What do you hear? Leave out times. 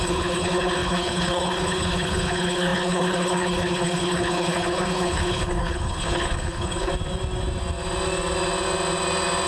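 DJI Phantom 3 quadcopter's four motors and propellers in flight: a steady, loud buzzing whine of several tones, its pitch wavering slightly a few times.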